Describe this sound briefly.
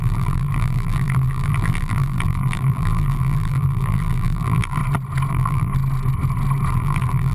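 Mountain bike rolling over a gravel trail: a steady low rumble of tyres and vibration, with scattered clicks and knocks as it goes over bumps.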